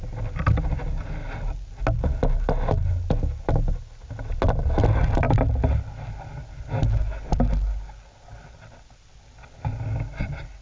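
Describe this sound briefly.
Muffled underwater rumbling with many sharp knocks and clicks from a camera housing being jostled under the ice.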